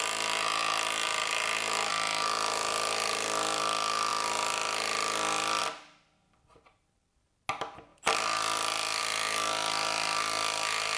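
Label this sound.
impact driver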